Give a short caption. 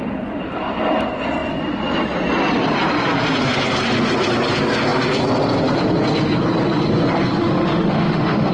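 Aero L-39 Albatros jet trainer's turbofan engine in a flypast.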